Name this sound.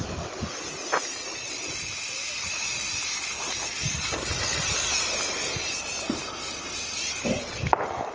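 spray can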